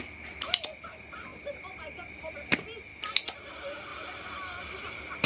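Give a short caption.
Scattered sharp clicks and taps, about seven in all at irregular spacing, from handling a TV circuit board and soldering tools, over a faint steady high-pitched tone.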